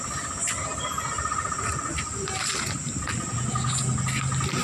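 Night insects trilling steadily: a thin, continuous high trill and a lower, rapidly pulsing one, with scattered light clicks.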